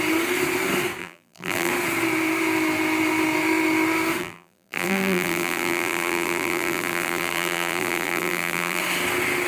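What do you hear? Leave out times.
Stick hand blender running in a measuring jug, blitzing oats, yogurt and egg into a thick waffle batter.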